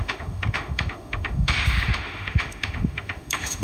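Light, irregular clicks and taps from a wooden-shafted spear and footwork during a spear form on a concrete path, with a sharper knock near the end as the spear is brought upright.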